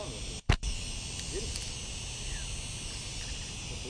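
A steady, high-pitched insect chorus in the background, with faint voices at moments. About 0.5 s in, the sound drops out briefly and a short sharp knock follows.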